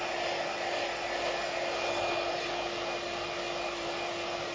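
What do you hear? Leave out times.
iTeraCare handheld terahertz wand switched on and running, its built-in fan giving a steady hair-dryer-like whir with a constant low hum. It starts abruptly and holds level throughout.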